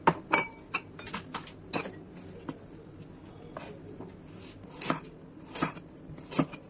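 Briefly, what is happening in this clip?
Kitchen knife chopping peeled potato and later carrot on a bamboo cutting board.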